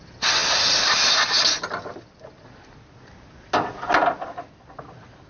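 Refrigerant gas hissing loudly out of a car air-conditioning service port as a manifold-gauge quick coupler is pulled off, a spurt of a little over a second just after the start. About three and a half seconds in come two short, sharp puffs.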